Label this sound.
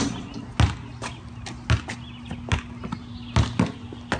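basketball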